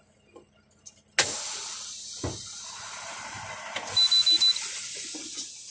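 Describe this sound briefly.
Air hissing out of a semi truck's air brake system.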